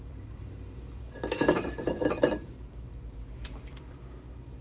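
Two metal spoons clinking and scraping against each other and a stainless steel mixing bowl as soft cookie dough is scooped out: a quick run of clinks with a brief metallic ring about one and a half seconds in, and one faint click later.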